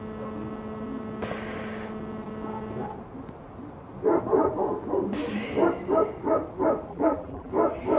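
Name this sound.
dog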